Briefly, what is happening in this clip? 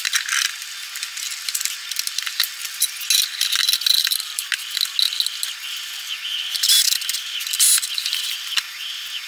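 Small metal parts, screws and hand tools clinking and rattling in a parts tray, with knocks and scrapes of the power supply's metal cover being slid back on and handled.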